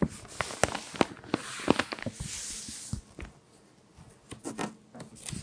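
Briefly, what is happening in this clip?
Crinkly, water-damaged magazine pages being turned by hand, one after another.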